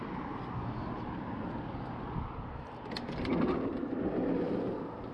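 The sliding side door of a 1973 VW Westfalia camper bus is unlatched with a few sharp clicks a little over two and a half seconds in, then rolls open along its track for about a second.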